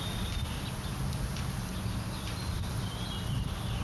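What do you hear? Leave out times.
Low, gusty rumble of wind on the microphone, with small birds chirping in the background.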